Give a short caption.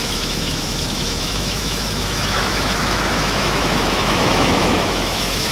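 Strips of Australian salmon frying skin side down in hot oil in a pan on a portable gas stove, sizzling steadily.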